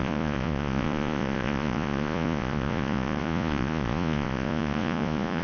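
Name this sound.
wind and water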